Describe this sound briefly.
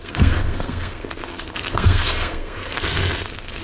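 Gloved hands squeezing and crushing blocks of MagKing gym chalk (magnesium carbonate) packed in cornstarch, giving an irregular run of soft crunches.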